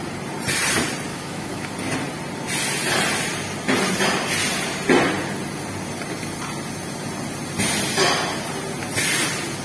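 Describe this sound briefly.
A bottled-water capping and labelling line running.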